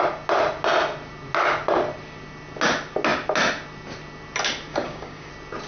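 Wooden mallet knocking on a band-saw-mill wheel mount (iron profile set in a wooden frame) to shift it into alignment: a dozen or so short knocks in uneven groups of two or three.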